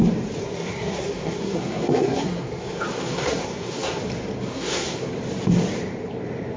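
Handling an iron kadhai packed in a cardboard shipping box: paper packing rustles, and a few sharp knocks sound as the pan and box are moved, with a louder knock near the end.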